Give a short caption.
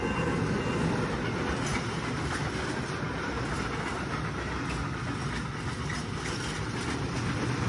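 Freight train running past with a steady loud rumble and clatter of steel wheels on rail.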